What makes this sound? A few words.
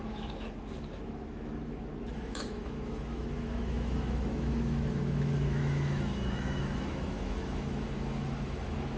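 traffic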